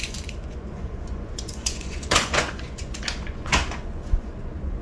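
Plastic clicks and rattles from an airsoft BB speed loader and magazine being handled, with a few sharper clacks about two, two and a half, and nearly four seconds in, over a steady low hum.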